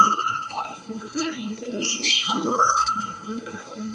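Domestic Andhra pigeons cooing in low, pulsing phrases, with faint high chirping and trilling from other small birds.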